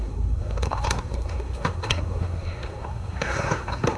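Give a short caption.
Mouthfuls of Takis rolled tortilla chips being chewed, three chips at a time: irregular crunching.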